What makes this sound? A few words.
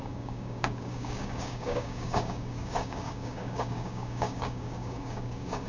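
computer clicks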